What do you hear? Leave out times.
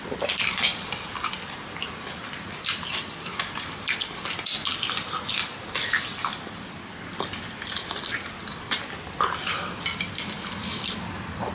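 A person chewing and eating kenkey, a dense fermented corn dough, close to the microphone: irregular mouth clicks and smacks.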